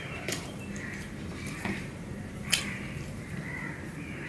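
Soft eating sounds: fingers mixing rice on a stainless steel plate, with chewing. A couple of sharp clicks come against the plate, just under half a second in and, loudest, about two and a half seconds in. Short faint calls recur in the background about once a second.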